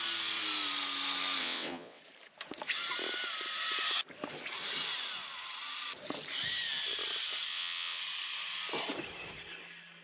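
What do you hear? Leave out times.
Fishing reel whirring as line runs off the spool.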